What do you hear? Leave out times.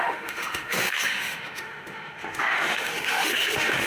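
Clear plastic wrapping crinkling and crackling as a boxed amplifier is lifted out of its cardboard carton and handled, in irregular bursts.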